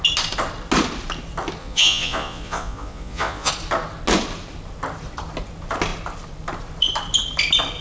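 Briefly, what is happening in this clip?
Table tennis rally.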